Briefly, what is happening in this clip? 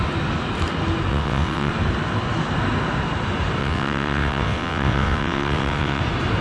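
Outdoor city background noise: a steady low rumble with a few faint ticks now and then.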